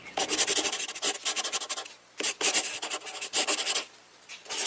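Pencil scratching across paper in quick strokes while a design drawing is sketched, in three spells with short pauses between them.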